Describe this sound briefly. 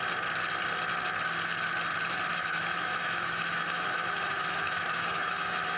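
Top Alcohol Dragster's engine idling steadily at a constant pitch, without revving.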